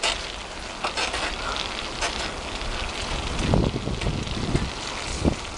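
Bicycle rolling along an asphalt trail: a steady rushing of tyre and wind noise, with wind buffeting the microphone in low gusts and several sharp clicks scattered through.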